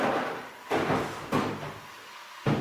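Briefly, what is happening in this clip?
Hollow plastic parts, the vent pipe sections and other pieces packed inside a portable toilet's tank, knocking, clattering and scraping against the plastic tank as they are lifted out: about a dozen sharp knocks at irregular intervals, each with a short ring.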